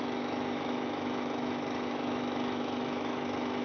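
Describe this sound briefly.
Milling machine running with its cutter taking a cut across a metal workpiece, a steady machine sound with a cluster of steady tones.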